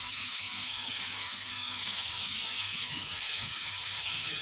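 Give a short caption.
A bottle-processing production line running with a steady hiss.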